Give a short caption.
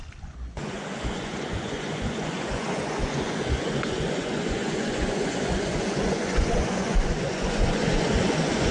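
Creek water rushing over rocks at a small cascade.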